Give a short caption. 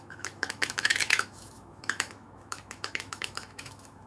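Fingers and fingernails tapping, scratching and clicking on a small plastic jar and its lid.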